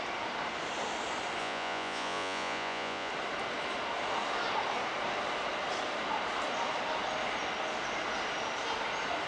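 Steady background noise of a busy indoor concourse, a wash of distant voices and machinery without any distinct event.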